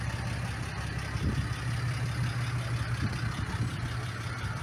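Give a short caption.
IKA Torino's straight-six engine idling steadily.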